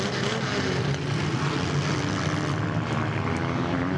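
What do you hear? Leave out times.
Several compact demolition derby cars' engines running and revving at once, their overlapping pitches wavering up and down.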